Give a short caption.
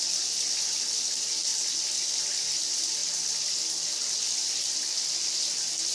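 Bathtub faucet running a steady stream into the tub, an even hiss.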